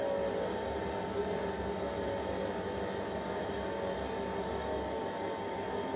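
Girbau commercial front-loading washer running with its drum turning: a steady mechanical hum with a faint steady whine.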